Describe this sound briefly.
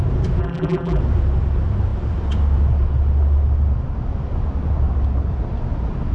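Bicycle riding over paving tiles and a paved walkway, recorded from the moving bike: a steady low rumble.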